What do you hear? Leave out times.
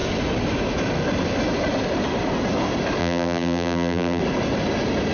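An empty coal train's steel-wheeled coal cars rolling steadily past, with a loud, continuous rumble and clatter of wheels on the rails.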